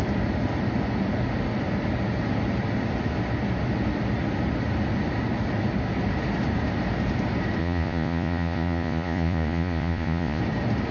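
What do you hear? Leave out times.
Steady running noise inside an E6-series Komachi shinkansen carriage at high speed: a constant low rumble of wheels, track and rushing air, with a faint steady high whine above it.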